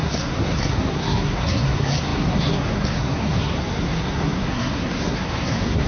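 Steady low drone of fire trucks' engines running, with small birds giving short high chirps about twice a second over it.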